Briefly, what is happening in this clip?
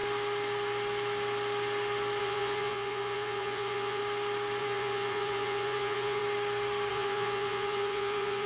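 Seamer Down Now carpet-seam cooler blowing air onto a freshly ironed hot-melt seam, its motor running steadily with a whine and a rush of air.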